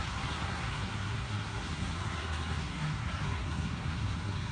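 Steady rushing noise of a commercial kitchen's wok station: gas wok burners and the extraction hood fan running together, a low rumble under an even hiss.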